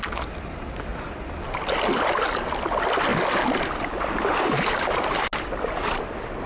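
River water splashing and sloshing around a person wading through shallows over rocks. It comes in uneven surges for a few seconds in the middle, after a single sharp click near the start.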